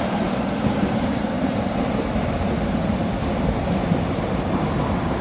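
ScotRail Class 156 diesel multiple unit pulling away from a station platform, its underfloor diesel engines and wheels on the rails making a steady running noise as it moves off.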